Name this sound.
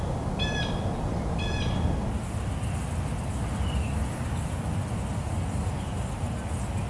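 bird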